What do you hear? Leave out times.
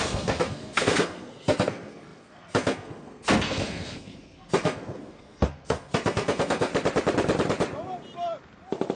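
Bursts of automatic-weapons gunfire, some long and rapid, others short, mixed with single shots.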